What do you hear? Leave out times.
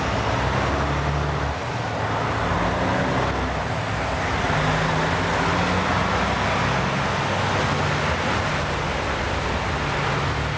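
Traffic on a snowy street in a blizzard: trucks running past, with a steady loud noise and a low engine hum that steps up and down in pitch.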